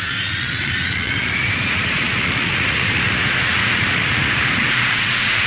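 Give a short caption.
Jet aircraft engine.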